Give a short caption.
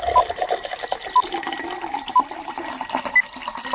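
Liquor poured from a bottle into a glass over ice: a continuous splashing pour whose pitch creeps upward as the glass fills.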